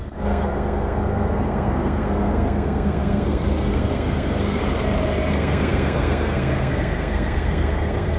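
An engine running steadily: a constant low hum under a wash of noise.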